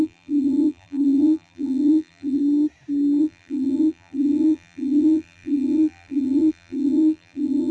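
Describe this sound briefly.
Quail lure call.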